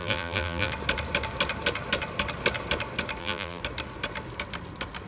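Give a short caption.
Freshly rebuilt Honda Dash crankshaft, pressed together with a new Yoko connecting rod, spun by hand in a truing stand, giving a fast, even ticking while it turns.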